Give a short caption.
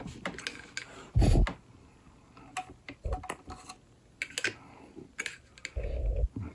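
Small clicks and taps of a smoke-fluid bottle being uncapped and handled over a toy train locomotive.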